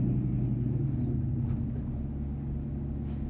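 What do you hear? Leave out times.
2003 Dodge Ram's 5.7-litre Hemi V8 running as the pickup drives slowly, heard from inside the cab: a steady low engine rumble.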